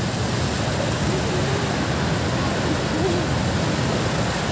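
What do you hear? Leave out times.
Steady beach ambience: a low, rumbling hiss of wind and distant surf with no break.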